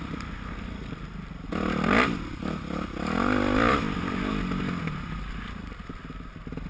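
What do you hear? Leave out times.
A 2006 Yamaha YZ250F's 250 cc four-stroke single-cylinder engine, heard from the rider's helmet, revving up and dropping back over and over as the bike is ridden over rough trail. Sharp knocks and clatter from the bike hitting bumps break in several times.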